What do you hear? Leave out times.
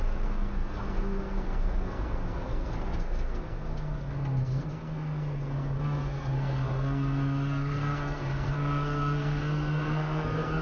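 A Spec Miata's 1.8-litre four-cylinder engine, heard from inside the race car's cockpit over road and wind noise. It runs at high revs flat out down the straight.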